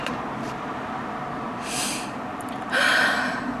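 A woman's breathing while upset and near tears: a short faint breath about two seconds in, then a louder, longer heavy breath about three seconds in.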